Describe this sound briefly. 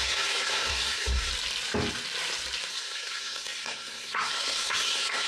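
Curry leaves and dried red chillies sizzling in hot coconut oil with mustard seeds, a steady crackling hiss.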